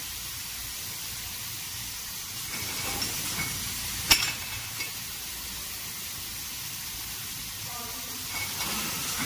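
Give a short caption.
Fully automatic chain-type screen printing machine for glass wine bottles running.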